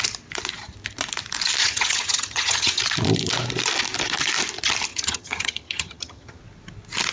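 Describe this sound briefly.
Foil wrapper of a Magic: The Gathering booster pack crinkling as it is handled and opened by hand, in crackly bursts.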